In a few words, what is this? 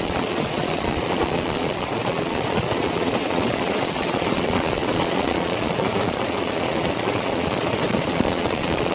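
rain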